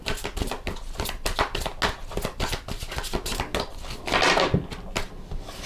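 Tarot cards being hand-shuffled overhand: a quick, continuous run of soft card taps and slides, with one louder swish of cards about four seconds in.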